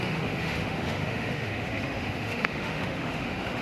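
A motor vehicle engine running steadily under a continuous wash of street noise, with one short sharp tick about two and a half seconds in.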